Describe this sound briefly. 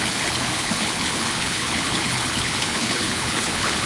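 Water pouring steadily from a row of pipe outlets into a trough of water in a model of the Marina Barrage pumps, a constant splashing, a little louder in places.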